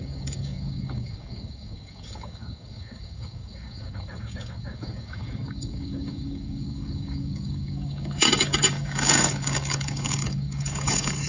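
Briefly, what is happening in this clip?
Intermittent rustling and scraping handling noises in several stretches.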